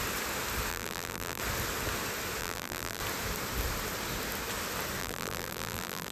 Soundscapes > Urban
Rain Sound
rainstorm in a small town